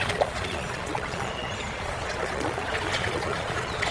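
Hooked rainbow trout thrashing at the surface of a shallow stream, a few sharp splashes over the steady rush of the flowing water.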